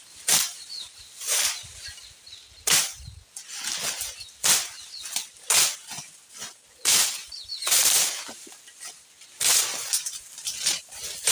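A hand blade slashing through brush, about one swing a second, each cut a sharp swishing chop.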